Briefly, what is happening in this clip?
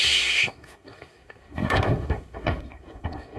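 Steel livestock chute gates sliding with a scraping squeal and clanging, with scattered knocks and bangs from calves moving in the chute and stock truck.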